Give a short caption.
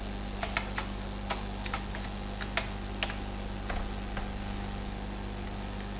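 Steady low electrical hum made of several evenly spaced tones.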